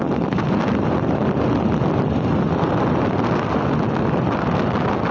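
Steady wind rush on the microphone from a moving vehicle, with the vehicle's running noise underneath.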